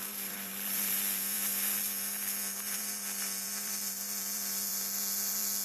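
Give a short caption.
AC TIG welding arc on an aluminium exhaust pipe.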